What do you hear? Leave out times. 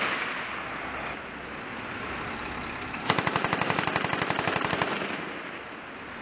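A heavy military truck's diesel engine runs steadily.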